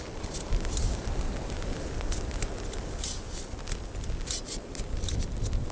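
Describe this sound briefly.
Wind rumbling on a phone microphone, with rustling and scattered clicks as a hand-held umbrella's fabric and frame are handled and opened.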